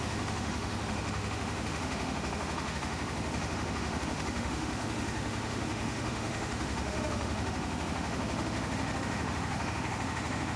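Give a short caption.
Engine-powered paddy threshing machine running steadily: a constant low engine drone under a dense rushing noise from the threshing drum.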